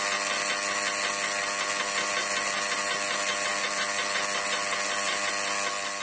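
Handheld power engraving pen buzzing steadily as its tip stipples dots into polished black granite. It stops near the end.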